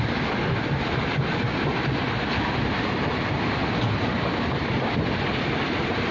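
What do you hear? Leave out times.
Stone crusher and belt conveyor at an iron ore mine running under load, a loud steady clattering rattle of machinery and crushed rock, with a few sharper knocks.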